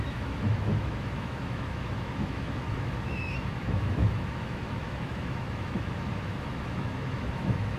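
Cabin noise inside an E653 series electric train slowing into a station: a steady low rumble with occasional low thumps from the wheels, and a short faint squeak about three and a half seconds in.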